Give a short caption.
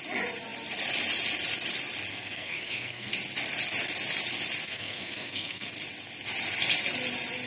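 Pakoda batter deep-frying in hot oil in an aluminium kadai.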